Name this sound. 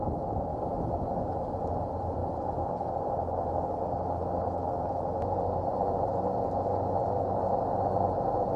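vehicle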